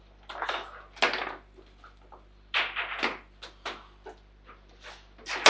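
Table football game in play: the ball and plastic players knocking and clacking against one another and the table walls as the rods are worked, at an uneven pace of a few hits a second. The loudest bang comes near the end, a hard shot that scores a goal.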